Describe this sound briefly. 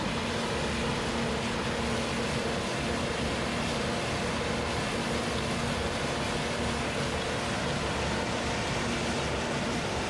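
Başak 2075 Plus tractor running under steady load while powering an Elibol square baler through its PTO, the baler working as it picks up straw and packs it into bales. A steady mechanical drone.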